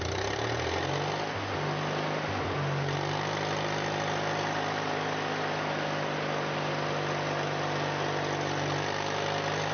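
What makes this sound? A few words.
sawmill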